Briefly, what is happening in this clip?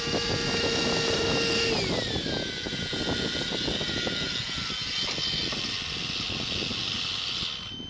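Synergy N5 nitro RC helicopter in flight, its engine and rotor head holding a steady pitch that wavers now and then, with the head speed running low so the engine bogs under load.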